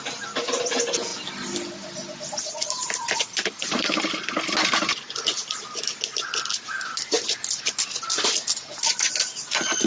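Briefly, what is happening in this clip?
Sharp metallic clicks and clinks as the clutch parts of a small single-cylinder motorcycle engine are taken apart by hand, with short bird chirps in the background.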